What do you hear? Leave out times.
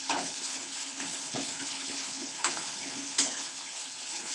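Sliced onions, green chillies and cashews sizzling in hot oil in a pan while a steel slotted spatula stirs them.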